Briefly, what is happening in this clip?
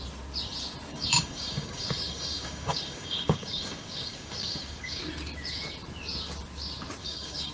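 Metal spoon clinking against a glass bowl as filling is scooped out: a handful of sharp clinks.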